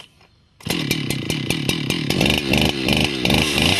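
Two-stroke chainsaw being started on the ground: a brief sputter, then it catches about a second in and keeps running, its speed rising and falling unevenly.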